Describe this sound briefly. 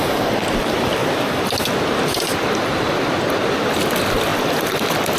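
Shallow mountain river flowing steadily over rocks.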